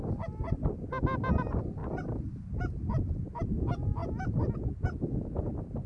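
Rapid goose honks and clucks, many short calls in quick runs, over a steady low rumble.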